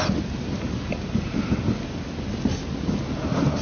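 Ballpoint pen writing on a paper workbook page: faint, irregular scratching of short pen strokes.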